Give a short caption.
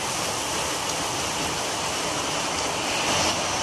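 Rice batter sizzling on a hot iron griddle over a wood fire, a steady hiss.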